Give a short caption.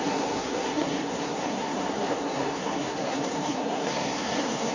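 Airbrush hissing as it sprays paint onto small model parts, over a hobby spray booth's extractor fan running with a steady hum.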